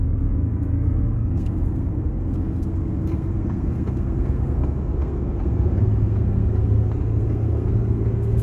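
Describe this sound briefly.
A car driving: a steady low engine and road rumble.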